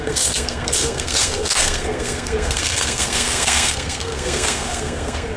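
Football trading cards and a torn foil pack wrapper being handled: a run of sharp clicks and crinkles, loudest about one and a half seconds in, then a softer rustle.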